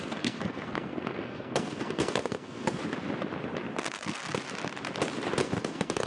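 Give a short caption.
Large fireworks display: aerial shells bursting in quick succession, a dense crackle with many sharp bangs.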